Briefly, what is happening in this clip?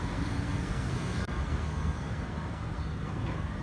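Road traffic.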